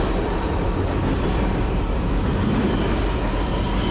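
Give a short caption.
Moving BNSF freight train heard from aboard one of its cars: loud, steady running noise of the train rolling on the rails.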